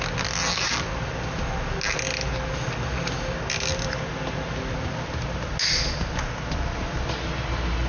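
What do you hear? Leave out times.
Nylon zip ties being pulled tight around a bundled trailer-wiring harness: about five short ratcheting rasps, the last two sharper snaps. A faint low hum runs underneath.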